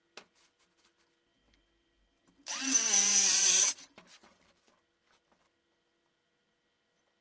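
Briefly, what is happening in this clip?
DeWalt cordless circular saw riding a guide track, making five short cuts through thin boards.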